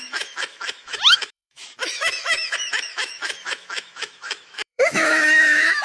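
Rapid high-pitched snickering laughter, a string of short 'hee-hee' pulses, about four or five a second. It is cut off sharply twice, with a quick rising glide about a second in. In the last second and a half a louder held sound with a steady pitch takes over.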